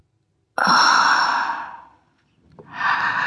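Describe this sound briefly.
A woman giving three long, breathy sighs, the first the loudest and fading away.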